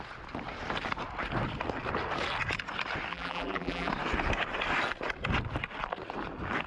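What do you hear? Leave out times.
Hockey skate blades scraping and carving across snowy outdoor ice in a continuous hiss. Scattered sharp clicks of a stick on the puck run through it, with wind rumbling on the microphone underneath.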